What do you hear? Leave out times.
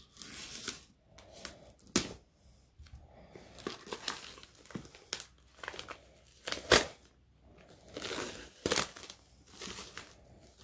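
Plastic shrink-wrap being torn and peeled off a cardboard box set: irregular crinkling rips with a few sharp cracks.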